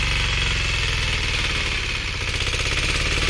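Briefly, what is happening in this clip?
Engine of a walk-behind power tiller running steadily under load while its rotary tines churn soil.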